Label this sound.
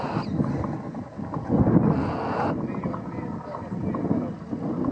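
wind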